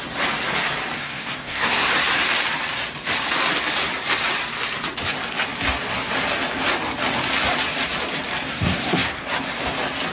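Packing paper crinkling and rustling steadily as a glass bottle is wrapped in it and packed into a cardboard box.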